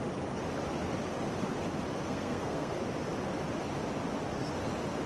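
Steady rushing noise of flowing river water, even and unbroken.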